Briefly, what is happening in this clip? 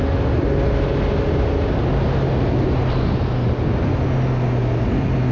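Motorcycle engine running at steady revs.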